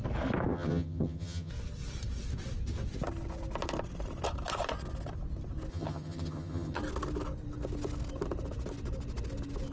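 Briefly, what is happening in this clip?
Scattered knocks, taps and scrapes of hand painting: a paintbrush dipped into and tapped against a metal paint can and brushed over an MDF frame, and the wooden frame knocking on the bench as it is picked up and turned.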